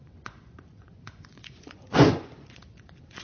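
Plastic phone case being handled and worked into place: faint scattered clicks and crinkles, with one short, louder crackling rustle a little past halfway.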